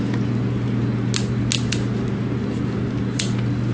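Klein ratcheting crimper squeezing a terminal onto a wire: four sharp clicks, three close together in the first two seconds and one more a second and a half later, over a steady low hum.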